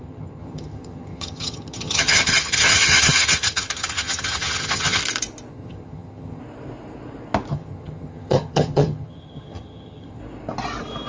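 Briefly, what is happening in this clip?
Hands handling candy packaging.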